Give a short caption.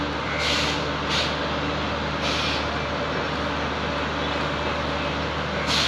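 Indian Railways electric locomotive giving a steady hum from its running equipment, with about six short hisses of air scattered through it.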